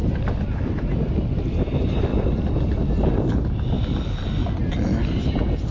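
Wind buffeting the camera microphone, a steady low rumble.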